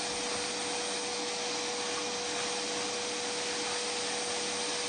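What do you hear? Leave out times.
Canister vacuum cleaner running steadily with a constant whine, its brush nozzle being drawn through a cat's fur.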